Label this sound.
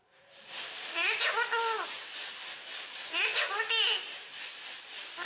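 parakeet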